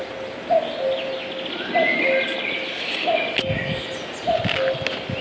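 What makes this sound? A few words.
cuckoo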